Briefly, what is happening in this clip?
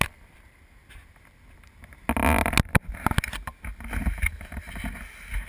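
Knocks and rubbing from a small action camera being handled.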